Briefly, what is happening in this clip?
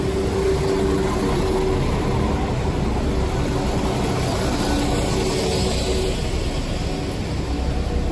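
West Midlands Railway Class 172 diesel multiple unit pulling into the platform close by. Its diesel engines run with a steady tone over the rumble of wheels on the rails.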